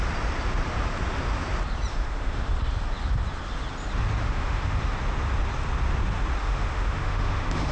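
Outdoor street ambience: a steady low rumble of wind on the microphone and road traffic. It shifts abruptly a few times where the footage is cut.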